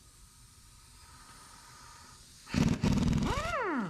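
Pneumatic impact wrench loosening a nut on an engine's cylinder head: soft air hiss, then about two and a half seconds in a loud rapid hammering burst of about a second, followed by a falling whine as the air motor spins down.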